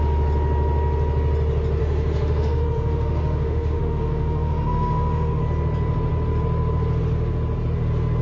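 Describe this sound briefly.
Cummins ISL six-cylinder diesel of a 2007 New Flyer D40LFR transit bus running under way, heard from inside the cabin. It makes a steady low drone, with a thin whine that rises slowly in pitch as the bus gathers speed.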